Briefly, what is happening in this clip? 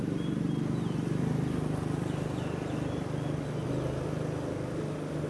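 A small motor running with a steady low drone whose pitch wavers slightly, with a few faint high chirps over it early on.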